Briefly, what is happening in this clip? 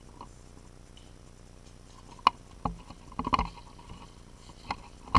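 Crunching and rustling of dry leaves and brush as a player moves and drops low, with several sharp knocks from handled gear.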